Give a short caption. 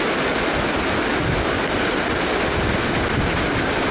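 River water rushing steadily over rapids.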